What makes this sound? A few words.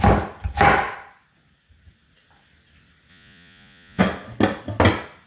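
knife chopping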